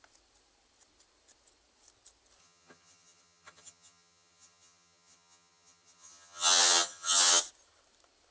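Scissors snipping herb seedlings: faint scattered clicks, then two louder scrapes of about half a second each, close together about six and a half seconds in.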